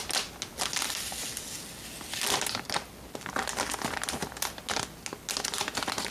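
Metallized anti-static plastic bag holding a replacement laptop battery, crinkling in irregular crackles as it is handled, loudest about two and a half seconds in.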